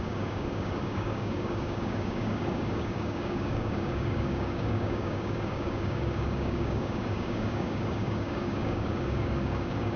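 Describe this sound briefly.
Steady low engine drone with a constant hum and a pulsing low rumble.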